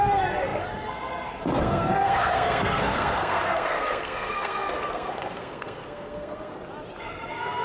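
Shouted voices during a karate kumite bout, cut by one sharp smack about one and a half seconds in, the loudest moment; the shouting goes on briefly after it, then dies down.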